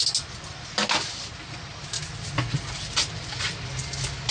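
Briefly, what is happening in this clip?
Small cardboard product box handled and opened by hand: a string of taps, scrapes and papery rustles.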